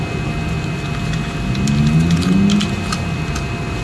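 Light clicks and taps of plastic and wire being handled: a small 3D-printed RC car chassis turned over in the hands while the receiver antenna wire is routed underneath.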